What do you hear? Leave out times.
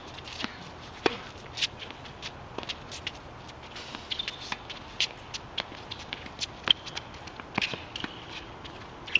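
Tennis rally on an outdoor hard court: sharp racket strikes on the ball and ball bounces, with footsteps and short shoe squeaks between them.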